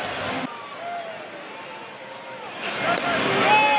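Ballpark crowd noise with scattered fan shouts, then about three seconds in a single sharp pop of a pitched baseball smacking into the catcher's mitt, after which the crowd noise swells.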